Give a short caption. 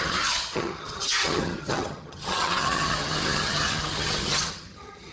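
Wall filler (joint compound) being spread and smoothed on a wall with a plastering tool.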